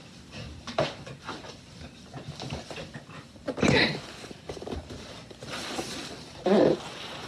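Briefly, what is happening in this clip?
Handling noises: rustling and scattered light knocks as a person moves about next to the microphone with a blanket and a cardboard box.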